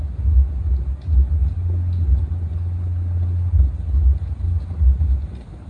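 Low, uneven rumble on the microphone, steadiest around the middle, with a few faint clicks.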